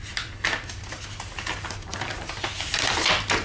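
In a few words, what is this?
handling noise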